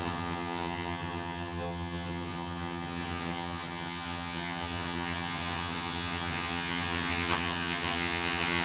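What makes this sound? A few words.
garbage truck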